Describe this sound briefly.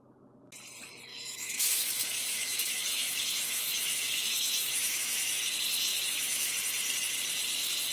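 Handheld pressure sprayer misting a reptile vivarium.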